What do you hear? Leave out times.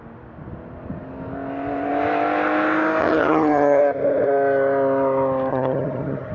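BMW E46 M3's straight-six through a Gruppe M replica exhaust with two AR20 resonators, accelerating past.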